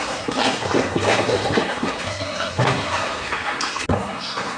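Small clicks and knocks of kitchen utensils and containers being handled, with a louder knock about two and a half seconds in and another near the end, over a steady faint hiss.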